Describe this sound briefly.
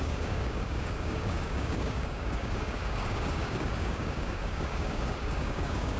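Steady wind noise rushing over the microphone of a BMW F800 GS Adventure motorcycle cruising at road speed, with its parallel-twin engine running faintly underneath.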